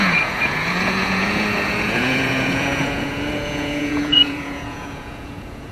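RC model Air Tractor's motor and propeller, throttled up and down twice, then run up to a higher steady pitch about two seconds in for the takeoff run, fading as the plane flies off. A short high beep sounds about four seconds in.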